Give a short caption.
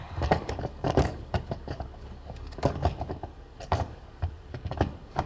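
Irregular clicks, knocks and rattles of metal and plastic parts as a Porsche short shift kit shifter assembly is worked by hand onto its mount and cables.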